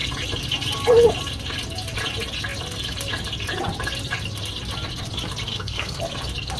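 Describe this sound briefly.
Liquid poured from a plastic bottle into a metal cooking pot, with a few brief clinks and knocks of pots.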